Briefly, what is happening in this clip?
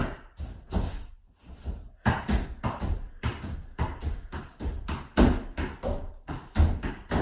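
A bare foot kicking a balloon up again and again, alternating right and left.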